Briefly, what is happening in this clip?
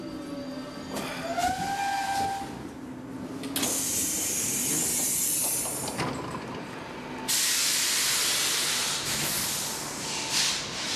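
Stockholm metro C15 train coming to a stop and standing at the platform.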